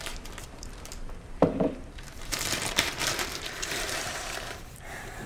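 Hands rummaging through a dresser drawer, clothes rustling and something crinkling. Two short knocks come near one and a half seconds in, then a longer spell of rustling and crinkling.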